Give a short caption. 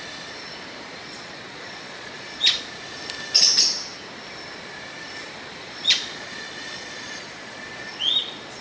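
Atlantic royal flycatcher calling.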